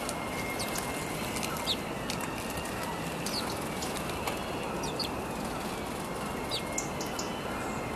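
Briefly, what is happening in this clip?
A flock of house sparrows chirping in short, scattered calls, with the flutter of wings as birds fly to and from the feeder, over steady background noise.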